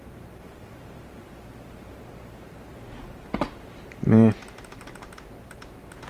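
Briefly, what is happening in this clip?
Quick, faint clicking at a computer as photos are stepped through in an editing program, over a low steady hum.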